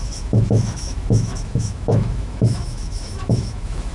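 A pen writing words by hand on a board: about nine sharp taps of the tip landing on the surface at an uneven pace, with short light scratching strokes in between.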